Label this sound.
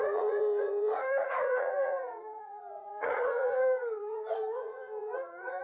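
dog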